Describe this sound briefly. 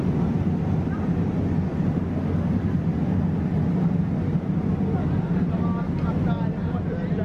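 Loud, steady busy-street ambience: low traffic rumble mixed with the chatter of a crowd on foot.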